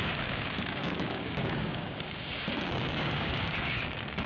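Aerial fireworks shells bursting: a run of loud booms about a second apart, each fading into a rumble.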